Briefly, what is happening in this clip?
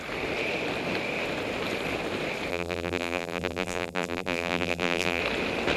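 Riding noise from a road bicycle at speed: a steady rush of wind over the action camera's microphone, with a steady high whir from the tyres and drivetrain and a few faint ticks.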